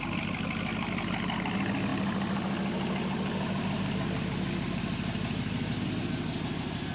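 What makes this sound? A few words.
truck engine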